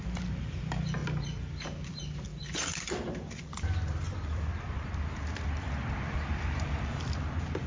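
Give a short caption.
Pot of soup boiling on an outdoor stove while a ladle stirs it.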